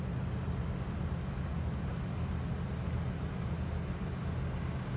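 Container ship's engine and hull passing close by: a steady low rumble with a faint hum in it, no horn.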